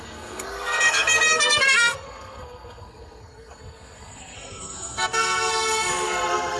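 Electric unicycle passing close, its motor whining in a pitched tone that rises and then drops as it goes by. A second horn-like tone is held for about a second and a half near the end.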